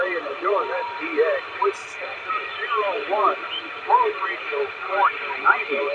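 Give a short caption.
CRT SS-9900 CB radio receiving the 11-metre band through its speaker: steady band hiss with weak, garbled distant voices fading in and out.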